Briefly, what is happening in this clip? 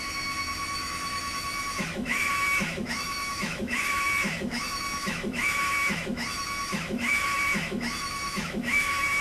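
Garment inkjet printer printing onto a T-shirt.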